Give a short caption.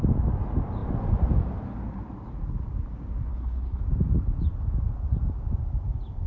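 Wind buffeting an outdoor microphone in gusts.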